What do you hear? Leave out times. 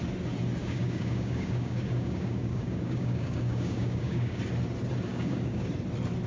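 Three-phase electric arc furnace from the 1970s melting scrap steel. The arcs give a loud, steady, deep electrical buzz with irregular crackling and cracks all through.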